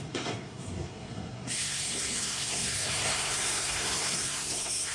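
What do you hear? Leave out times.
Automatic packing machine with vibratory bowl feeders running.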